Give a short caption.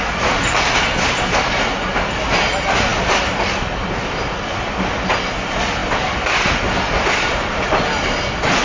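Passenger train coach wheels clattering over rail joints and points as the train pulls into the station, with irregular clicks and knocks over a steady rumble, heard from the coach's open door.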